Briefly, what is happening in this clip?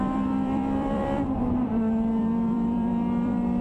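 Race car engine heard from inside its stripped cabin, running hard at high revs. Its pitch climbs slowly through long pulls.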